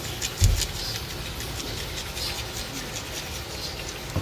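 Dry rub sprinkled from a small glass bowl onto racks of pork ribs: soft, irregular pattering and ticking of the granules landing on the meat and sheet pan. A dull thump about a second in, and a lighter one near the end.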